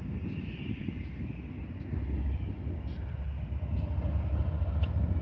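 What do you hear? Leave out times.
Steady low rumble of BNSF diesel-electric locomotives rolling light through the rail yard, with a few faint clicks.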